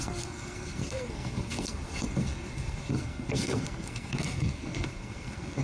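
Thin plastic-bag sheeting crinkling and rustling as hands fold it over a stick, with a few sharper crackles about three and a half and four and a half seconds in.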